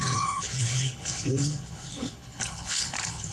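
A macaque chewing food, with sharp crunchy clicks in the second half. A short high squeak comes early on, and brief low voice sounds follow.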